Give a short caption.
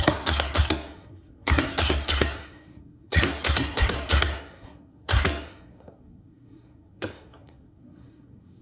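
Hand-pressed plunger food chopper pumped down onto chopped ham on a wooden cutting board.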